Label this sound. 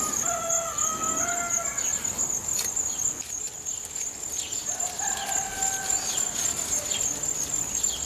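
rooster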